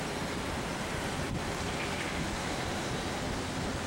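Steady rushing outdoor noise of wind and moving water, with a short low thump about one and a half seconds in.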